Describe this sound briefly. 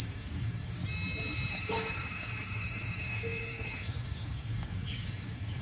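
Steady, high-pitched insect chorus of crickets, with a faint pulsing layer above the main trill. Fainter, unidentified sounds come and go underneath.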